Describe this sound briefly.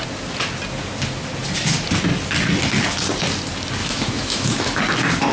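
Puppies play-fighting on a wooden floor: scuffling and claws clicking on the boards, with short puppy growls.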